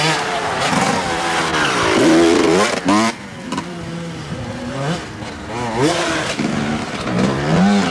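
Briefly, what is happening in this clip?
Motocross dirt bike engines revving hard, the pitch climbing and dropping over and over as the riders accelerate and ease off on the dirt trail.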